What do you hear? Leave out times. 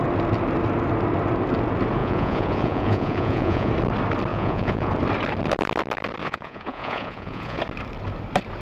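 Road and wind noise inside a car driving on a snowy, slushy road.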